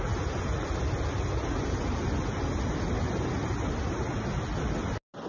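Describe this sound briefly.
Iguazu Falls: a steady, loud rush of heavy falling water, with wind noise on the microphone.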